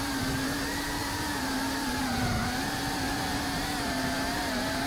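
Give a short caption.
FPV freestyle quadcopter's electric motors whining steadily and loudly.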